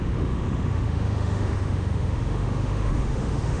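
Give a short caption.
Riding a Honda scooter through street traffic: a steady low rumble of wind on the microphone mixed with the scooter's engine running and other motorbikes nearby.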